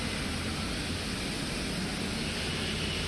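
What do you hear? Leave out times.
Electric air blower running steadily to keep an inflatable bouncy castle slide inflated: a constant rush of air over a low hum.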